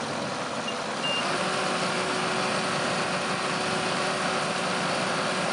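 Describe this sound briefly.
Diesel engine of a fire-brigade turntable-ladder truck running steadily at a raised idle while the ladder is worked.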